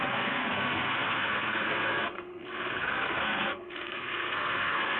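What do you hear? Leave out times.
Wood lathe running with a steady motor hum while a long-handled gouge cuts into a spinning ash bowl blank, a dense rushing scrape.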